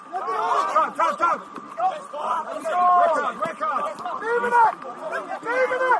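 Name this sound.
shouting voices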